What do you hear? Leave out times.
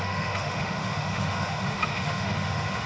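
Kubota DC-70 Plus rice combine harvester running steadily while cutting rice: a low, even diesel drone with fainter steady higher tones from the machinery.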